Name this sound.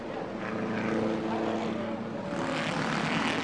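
car engine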